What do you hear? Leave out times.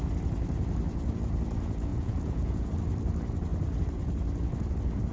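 Bell UH-1 Huey helicopter in flight, its turbine engine and rotor running steadily: a loud, unbroken low drone heard from aboard the aircraft.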